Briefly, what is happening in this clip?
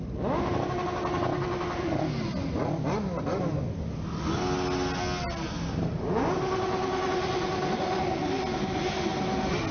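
A large group of motorcycles idling and revving as they pull away together, many engines rising and falling in pitch over one another.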